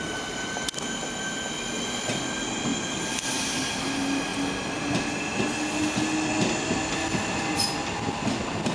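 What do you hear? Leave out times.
A Southeastern Class 465 Networker electric multiple unit pulling away, its traction motors giving a whine that slowly rises in pitch as it gathers speed.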